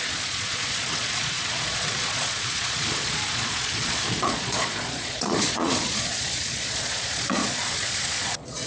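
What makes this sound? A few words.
frying meat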